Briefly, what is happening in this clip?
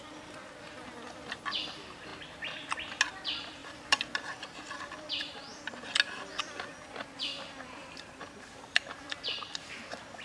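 Eating sounds: chewing and lip smacks, with a metal spoon clicking and scraping against a small pan, over a steady low background hum.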